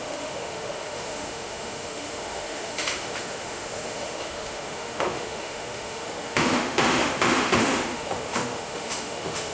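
A steady hiss with a burst of sharp knocks and clatters about six and a half seconds in, thinning out into a few scattered clicks.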